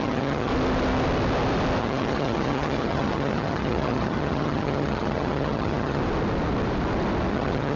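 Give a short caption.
Radio-controlled model airplane's engine and propeller running steadily at speed, heard from a camera mounted on the plane, with heavy wind rush over the microphone.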